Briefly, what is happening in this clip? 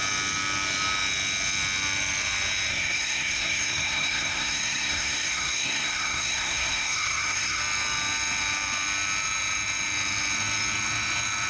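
Brass HOn3 model GE 50-ton diesel locomotive running along the track, its replacement can motor, universal joints and heavily reduced gearing giving a steady whine with several high, even tones.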